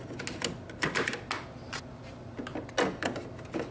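Plastic clicks and knocks as Epson 822 ink cartridges are pushed down into the WF-4820's cartridge holder and snap into place with a lock click. An irregular run of sharp clicks, the loudest a cluster about a second in and another near three seconds.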